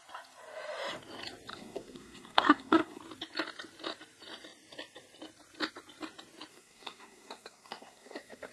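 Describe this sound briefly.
A person eating close to the microphone.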